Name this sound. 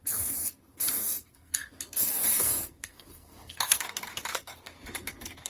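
spray can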